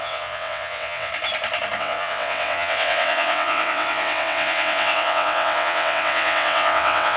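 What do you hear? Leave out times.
High-pressure washer pump running steadily: a belt-driven brass plunger pump with a rapid pulsing beat over the drone of its electric motor.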